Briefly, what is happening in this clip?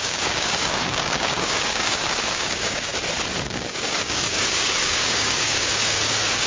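Loud, ragged rush of airflow buffeting a camera mounted under the wing of an Avid light aircraft in flight, mixed with the drone of its engine and propeller.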